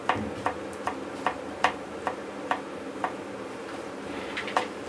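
Chef's knife slicing Thai pork sausage (moo yor) on a bamboo cutting board: light, regular knocks of the blade hitting the board, about two to three a second.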